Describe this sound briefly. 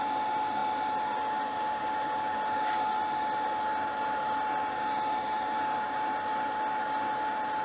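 Handheld hair dryer running steadily.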